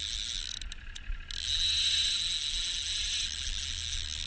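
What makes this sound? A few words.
fishing reel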